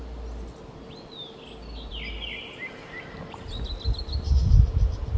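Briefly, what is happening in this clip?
Eurasian skylarks singing: quick, high chirping phrases one after another, over a faint steady hum, with two short low rumbles.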